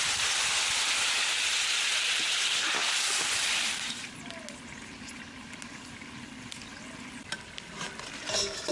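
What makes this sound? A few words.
frying pan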